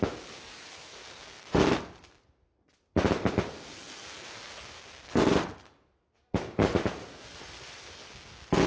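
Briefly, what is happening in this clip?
Aerial fireworks going off in quick succession.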